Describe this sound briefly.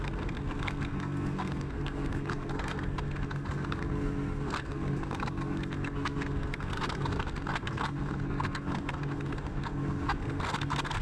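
Outboard motor of an inflatable boat running at a steady speed, with the hull slapping irregularly against small waves and water rushing past.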